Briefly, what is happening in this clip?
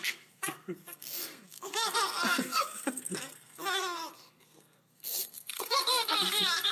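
Baby laughing hard and continuously in long bouts of high-pitched giggles, each bout broken by a short pause for breath.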